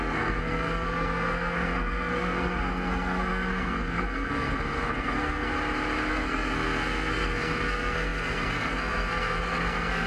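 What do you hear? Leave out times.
Spec Racer Ford Gen 2 race car's engine under power, heard onboard.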